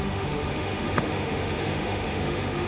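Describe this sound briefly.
Aquarium water pump or filter running, with steadily moving water and a low steady hum.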